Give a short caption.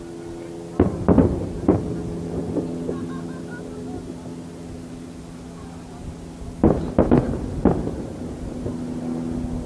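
Large aerial firework shells (shakudama, 12-inch shells) bursting in two quick clusters of sharp bangs.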